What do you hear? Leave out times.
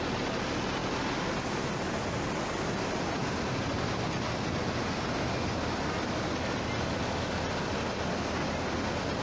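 Floodwater rushing past in a steady, loud, unbroken wash of noise.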